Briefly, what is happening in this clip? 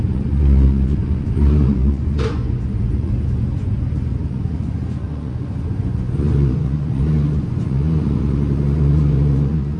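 A 1999 Chevy Silverado's 5.3-litre V8, with shorty headers and a true dual straight-pipe exhaust, running at low speed.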